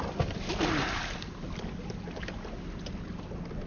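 Wind on the microphone and choppy sea water around a small fishing boat, over a steady low hum from the boat's motor.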